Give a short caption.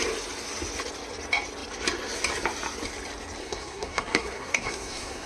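Mutton frying in oil in a cooking pot, a steady sizzle, with a spoon scraping and stirring against the pot in two spells.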